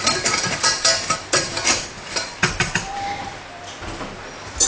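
Wire whisk clinking and scraping against a stainless steel saucepan while stirring a roux: a quick run of metallic clicks over the first two seconds, then quieter, occasional taps.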